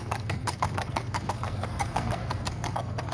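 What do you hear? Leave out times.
Hooves of a pair of carriage horses clip-clopping on a paved road, a quick, steady run of strikes, over a steady low rumble.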